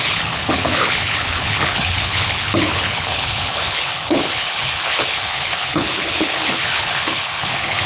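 Eggplant pieces in chilli balado paste sizzling steadily in a nonstick frying pan as they are stirred with a wooden spatula. A few short knocks of the spatula against the pan come through, the loudest about four seconds in.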